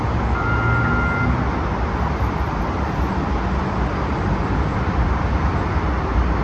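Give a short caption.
Sound Transit Link light rail train approaching and pulling into the station: a steady rumble growing louder.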